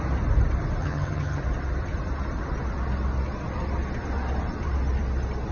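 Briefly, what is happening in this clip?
Steady road traffic noise: a low, even rumble with a faint hiss and no distinct events.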